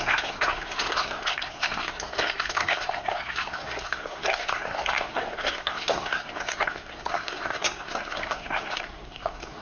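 Raw beef intestines being kneaded and rubbed by hand in flour-thickened water in a stainless steel bowl: irregular wet squelching and splashing. They are being cleaned with flour and liquor to lift off grease.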